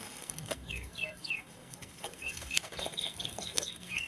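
Dry red dirt clods being crumbled and rubbed between the hands, giving scattered gritty crackles and crunches. Birds chirp in short repeated notes in the background from about a second in.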